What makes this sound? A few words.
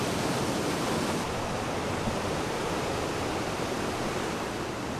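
river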